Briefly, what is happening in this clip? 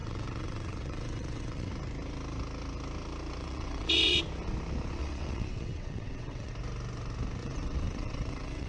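Bajaj Pulsar 150 motorcycle's single-cylinder engine running steadily under way, with wind buffeting the microphone.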